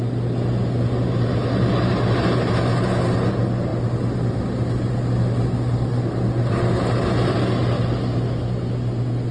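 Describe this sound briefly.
HydroMassage dry-hydrotherapy bed running.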